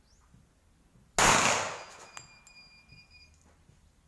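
A single shot from a Rock Island Armory 1911 pistol about one and a half seconds in: one sharp crack with a short echo. About a second later comes a faint metallic ringing that lasts about a second.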